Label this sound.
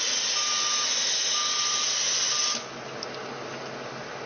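hiss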